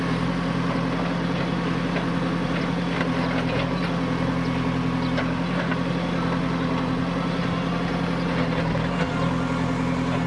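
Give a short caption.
JCB backhoe loader's diesel engine running steadily while its rear backhoe bucket digs into a stony earth bank, with occasional faint knocks.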